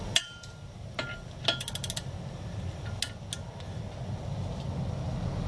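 A ratchet wrench on a propeller's castle nut: sharp metal clinks that ring briefly, and a quick run of ratchet clicks about one and a half seconds in, as the nut is tightened a little further to line its slots up with the cotter-pin hole.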